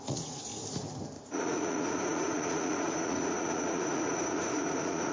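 Light scraping of a spatula over a mesh tray of honey cappings. Then, about one and a half seconds in, an electric honey-cappings centrifuge press comes in suddenly, running with a steady high whine over a hum.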